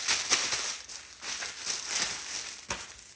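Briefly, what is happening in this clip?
Handling noise from unboxing: irregular rustling and crinkling with scattered sharp clicks and taps as items and packaging are moved about.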